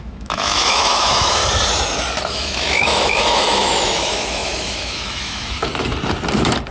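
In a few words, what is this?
power tool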